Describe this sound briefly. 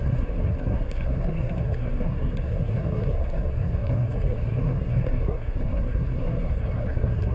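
Steady, muffled low rumble of river water flowing around a GoPro submerged in its waterproof housing, with a few faint clicks.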